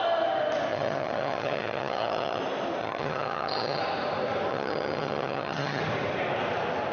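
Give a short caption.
Basketballs bouncing on a hardwood gym floor amid the bustle of a live game, echoing around a large indoor hall.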